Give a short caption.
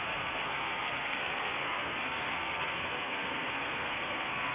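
Heavy hailstorm: hail and rain pelting the roofs and ground in a steady, loud, unbroken din.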